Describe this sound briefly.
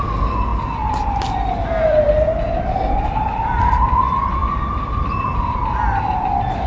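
Emergency vehicle siren wailing.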